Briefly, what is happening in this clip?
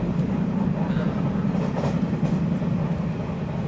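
A commuter train running at speed, heard from inside the carriage: a steady low rumble of wheels on rail with scattered clicks and knocks from the track.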